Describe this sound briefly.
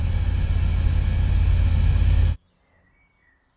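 A cremation furnace roars deep and steady, swelling louder.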